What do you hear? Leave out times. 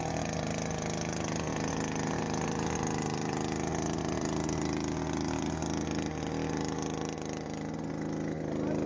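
Solarcleano F1 solar-panel cleaning robot running, its rotating roller brush sweeping across the panels over a steady motor hum, the pitch drifting slowly up and down.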